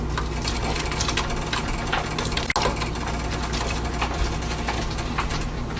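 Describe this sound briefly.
Kitchen handling sounds: scattered light clicks and knocks of utensils and dishes.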